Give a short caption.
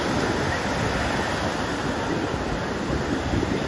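Ocean surf breaking and washing up the beach, a steady rush of waves, with wind buffeting the microphone.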